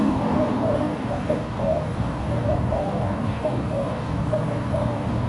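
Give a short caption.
Spotted doves cooing: a steady run of short, repeated coos, over a steady low rumble.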